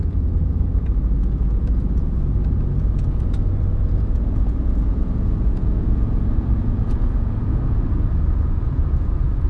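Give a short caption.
Mercedes-Benz 190D 2.5 Turbo's OM602 five-cylinder turbodiesel running while the car drives, heard from inside the cabin as a steady low drone mixed with road noise.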